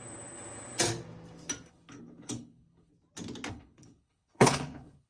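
Metal clicks and knocks as a piston is handled in a lathe's four-jaw chuck, with the loudest clack near the end. Before them, a steady hum with a thin high whine cuts off suddenly about half a second in.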